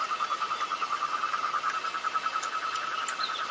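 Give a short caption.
Chorus of frogs and insects: one steady, fast-pulsing trill runs throughout.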